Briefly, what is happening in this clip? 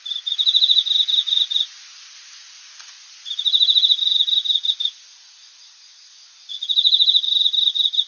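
A field cricket chirping.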